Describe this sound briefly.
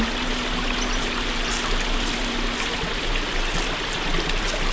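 A forest creek running steadily.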